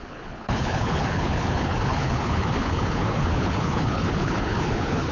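River rapids: white water rushing over rocks in a loud, steady, even noise that comes in suddenly about half a second in. Before that there is a quieter hiss of flowing water and wind.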